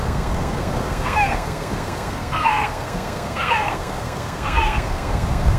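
An animal giving five short mewing calls about a second apart, each falling in pitch, over a steady low rumble.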